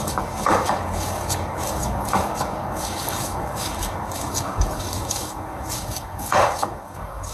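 Silicone spatula mashing and mixing a soft potato, mince and cheese filling in a bowl, with quiet squishing and a few sharp knocks against the bowl, the loudest near the end.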